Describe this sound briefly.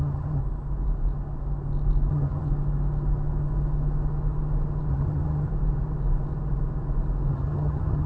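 Ford Mustang driving at a steady speed, heard from inside the cabin.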